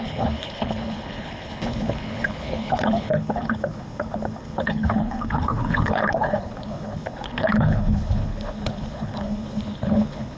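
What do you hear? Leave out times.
Sound heard underwater through a camera housing.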